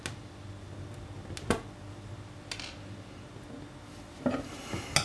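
Melted plastic being picked and scraped off a glass cooktop, heard as scattered sharp clicks and scratches. About four seconds in comes a quick run of clicks as a metal knife blade meets the glass, over a faint steady low hum.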